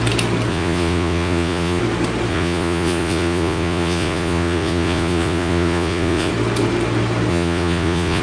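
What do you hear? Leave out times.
Fireplace crackling: irregular small pops and snaps scattered throughout, over a steady low hum.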